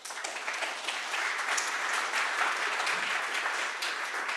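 Audience applauding. It starts abruptly and grows fuller, then begins to thin out near the end.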